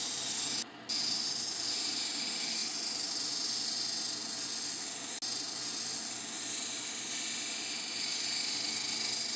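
Lapidary cabbing machine running, its water-cooled diamond wheels spinning while a tiger eye stone on a dop stick is ground against a coarse wheel: a steady hiss that cuts out briefly about half a second in.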